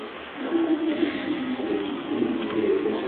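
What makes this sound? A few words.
bird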